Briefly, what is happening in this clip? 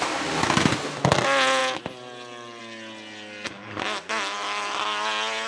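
Twin-turbo 13B rotary engine of a Mazdaspeed March 84G Group C race car, loud as the car passes at speed.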